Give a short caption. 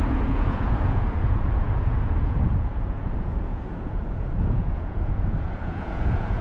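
City street traffic.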